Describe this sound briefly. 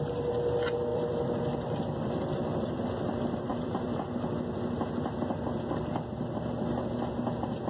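Brastemp BWL11 front-loading washing machine spinning its drum at speed in the spin cycle.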